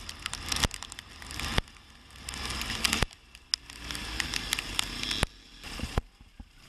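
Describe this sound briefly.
Husqvarna TX 300 two-stroke dirt bike engine revving hard as it is ridden, its pitch rising as it accelerates, with a constant rush of wind and spray and repeated sharp knocks. The sound cuts out abruptly a few times.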